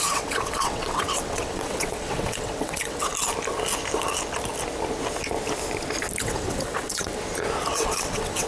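A person chewing crisp-crusted Cavendish frozen french fries, with quiet, irregular crunches and mouth clicks.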